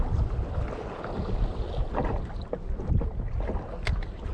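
Wind buffeting the microphone and small waves slapping the hull of a small boat at sea, with a louder knock about three seconds in.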